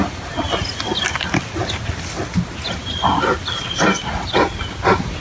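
Bears making short, rough vocal sounds several times, with birds chirping in the background.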